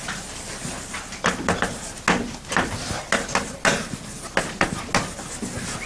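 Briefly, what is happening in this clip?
Chalk on a blackboard as a sentence is written out in cursive.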